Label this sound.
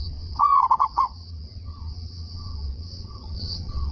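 zebra dove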